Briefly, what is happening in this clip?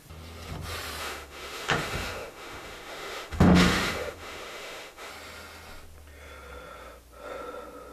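A person breathing heavily, with gasps, between a few sharp knocks.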